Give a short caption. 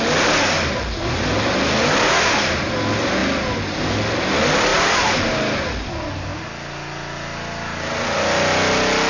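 Holden 308 V8 on an engine dyno, breathing through a 650 Holley four-barrel carburettor on a one-inch spacer.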